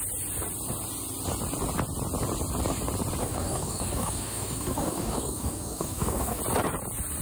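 Wind buffeting the microphone hard over the steady drone of twin 150 hp outboard motors running at speed and the rush of the boat's wake.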